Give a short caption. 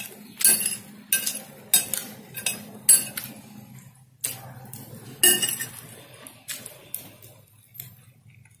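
Metal fork and spoon clinking and scraping against a ceramic plate while rice and egg are scooped up.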